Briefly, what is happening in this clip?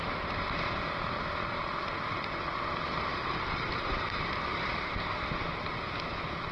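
Steady riding noise from a motorcycle on a wet road: engine running under way with wind and tyre noise, picked up by an action camera's built-in microphone in a waterproof case.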